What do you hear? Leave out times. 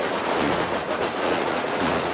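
Fireworks and firecrackers going off without a break: a loud, dense crackle of many small bangs.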